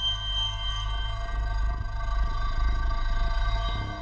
Sound effects > Other
Bowing metal newspaper holder with cello bow 1
Bowing the newspaper holder outside our apartment door. It's very resonant and creepy.
atmospheric, bow, eerie, effect, fx, horror, metal, scary